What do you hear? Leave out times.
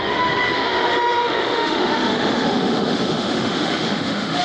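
Heavy jet airliner's engines running as it passes, a steady rushing noise with a whine that slowly drops in pitch.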